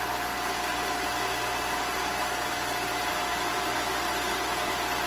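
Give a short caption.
1954 Shopsmith running steadily as a drill press with a constant whine, its Forstner bit boring into a wooden bass body blank.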